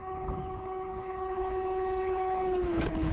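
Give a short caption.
Electric locomotive horn sounding one long blast as the express train approaches at speed.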